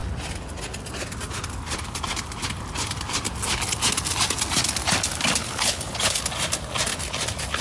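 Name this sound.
horse hooves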